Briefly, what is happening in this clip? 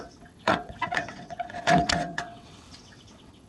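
Galvanized steel studs and channel being handled and crimped with a hand stud crimper: an irregular run of metallic clanks, clicks and scrapes, a few with a short ring.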